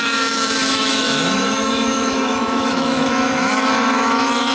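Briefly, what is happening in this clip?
Engines of radio-controlled racing boats running flat out on the water: a steady high-pitched engine whine, with the pitch swinging down and back up a few times as individual boats pass.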